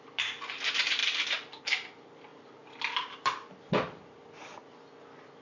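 A small plastic pill container being handled and opened: a rattling, scraping burst lasting about a second, then a few sharp clicks and a single knock about three and a half seconds in.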